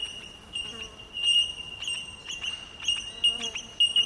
Border Loop National Park, Nimbin, Bellbirds
A recording of bellbirds on the road driving through Border Loop National Park; an ancient caldera in the hinterland near Nimbin, Australia.